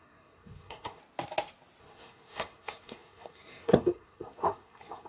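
Small wire whisk stirring powdered sugar and heavy cream into a thick glaze, clicking and knocking irregularly against the sides of a small ceramic bowl. It starts about half a second in, and the loudest knock comes near the end.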